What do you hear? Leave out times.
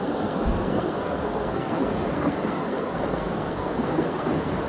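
Steady rush of river current, an even wash of flowing water with no breaks.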